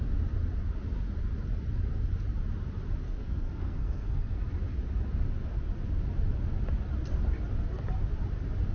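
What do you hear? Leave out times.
City street traffic.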